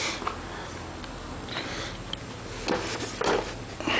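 Handling noise from unpacking an RC plane kit: two sharp knocks about three seconds in, with soft rustling before and after.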